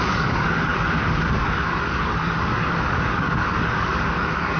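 Steady road and engine noise from inside a moving vehicle's cabin while driving.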